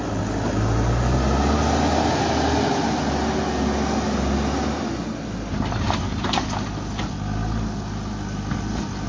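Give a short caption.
A JCB 3DX backhoe loader's diesel engine revs up and down under load as the front bucket pushes dirt and rock, with a few sharp clanks of stones and steel.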